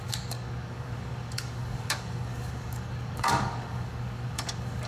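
Small metal clicks and clacks of hand wire-crimping pliers being handled on a wire terminal, with one louder clack about three and a half seconds in, over a steady low hum.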